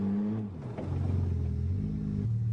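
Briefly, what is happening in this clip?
1982 Toyota Cressida's engine heard from inside the cabin.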